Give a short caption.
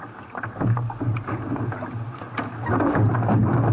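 Sea water rushing and splashing around a sea kayak paddled through surf.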